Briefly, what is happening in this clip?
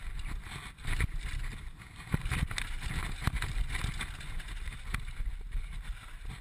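Mountain bike ridden fast down a rough dirt trail: a steady low rumble of tyres and wind on the mounted camera, broken by frequent knocks and rattles as the bike hits bumps.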